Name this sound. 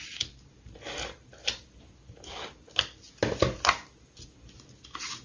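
tape runner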